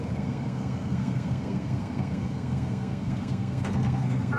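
Bus diesel engine running steadily with a low, even hum.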